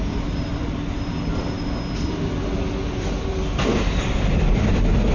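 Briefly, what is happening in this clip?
Kawasaki–CRRC Qingdao Sifang C151A metro train heard from inside the carriage, a steady low rumble as it comes to a stop.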